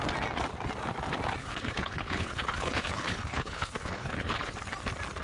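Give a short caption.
MG Midget open-top sports car driving along a rough sandy trail: the engine runs steadily under light throttle, with wind buffeting the microphone and frequent knocks and rattles from the car jolting over the ruts.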